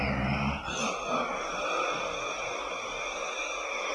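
A low, guttural growl from a woman acting as a possessed girl, lasting about a second, followed by a faint steady hiss.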